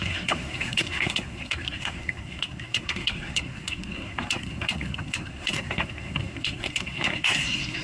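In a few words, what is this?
fish trap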